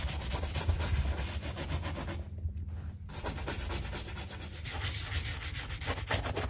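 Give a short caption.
A wooden-backed shoe brush is stroked quickly back and forth over a leather boot, buffing it to a shine.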